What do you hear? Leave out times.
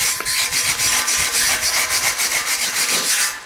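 Steel wire brush scrubbing slag off a fresh flux-core weld bead in long runs of rapid strokes, with brief pauses between runs.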